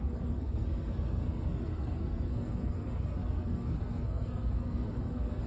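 Steady low rumble of outdoor background noise with a faint constant hum, and no distinct events.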